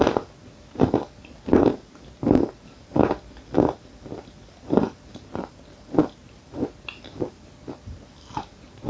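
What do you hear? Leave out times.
Close-miked chewing of a mouthful of 'Giant' variety edible chalk.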